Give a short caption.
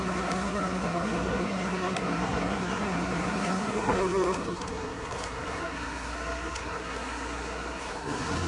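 A 16-ton internal-combustion forklift's engine running steadily under hydraulic load while the fork positioner moves the forks apart and back together.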